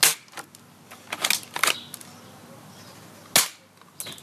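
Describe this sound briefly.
Airsoft pistol firing single shots at a laptop screen.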